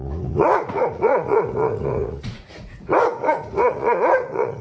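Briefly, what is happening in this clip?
Poodle barking in rapid runs of high barks, agitated at two large dogs play-fighting.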